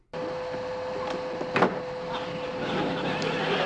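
Steady whirring hum of a salon hood hair dryer running, starting abruptly just after the beginning, with a single sharp click a little under two seconds in.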